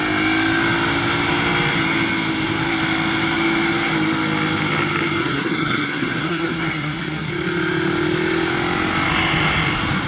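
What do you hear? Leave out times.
Onboard sound of a 250 cc supermoto motorcycle's engine being ridden hard around a tight track, its pitch climbing and dropping again and again with throttle and gear changes, over steady wind noise.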